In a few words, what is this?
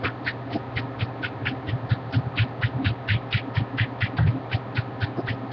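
shoe tapping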